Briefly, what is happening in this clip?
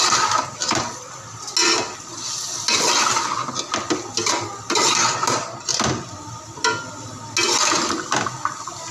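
Metal ladle scraping and knocking irregularly against a metal pot as chopped vegetables and chicken are stirred, over a steady sizzle of frying.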